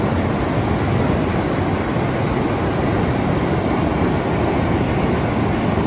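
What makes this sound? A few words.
river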